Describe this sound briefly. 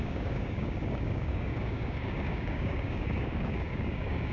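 Steady, loud wind noise from air rushing over the microphone of a camera riding on a road bike at race speed.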